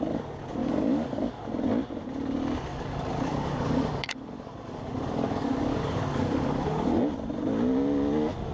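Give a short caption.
Dirt bike engine heard from on the bike, revving up and falling back over and over as the throttle is opened and closed along a tight trail.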